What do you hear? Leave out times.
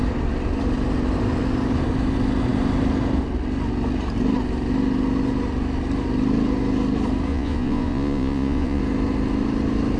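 Yamaha Ténéré 700's parallel-twin engine running as the motorcycle rides on a gravel road. It holds a steady note that dips and rises a little with the throttle, over a constant low road and wind rumble.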